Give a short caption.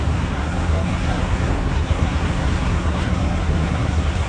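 Wind buffeting the microphone in a steady low rumble, over an even hiss of wind and river water.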